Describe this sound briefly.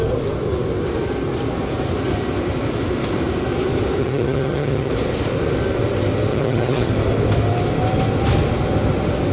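Cabin ride noise of a Proterra BE40 battery-electric bus under way: steady road rumble with frequent rattles from the body and fittings.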